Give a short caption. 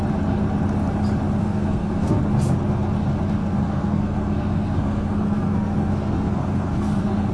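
A 2005 Isuzu Erga city bus's diesel engine, heard from inside the cabin.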